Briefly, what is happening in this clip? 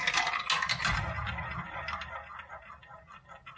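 Small balls rolling and rattling through a plastic marble run's tubes and spiral funnels, one ball after another, about four runs in all. Each run ends with sharp clicks as the ball drops and knocks into the row of balls in the collecting tray.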